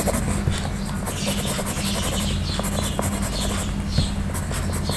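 Graphite pencil scratching on paper in short back-and-forth hatching strokes as an area is shaded, over a steady low hum.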